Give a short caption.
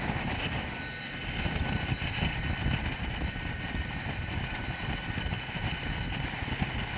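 Outboard engines of a SeaVee center-console boat running at speed, mixed with rushing wind and water.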